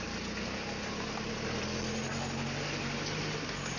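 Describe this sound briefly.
4x4 pickup's engine running in a low gear, heard from inside the cab, its note rising and falling with the throttle, over steady rumble and rattle from driving along a rough, muddy track, with a few sharp knocks from bumps.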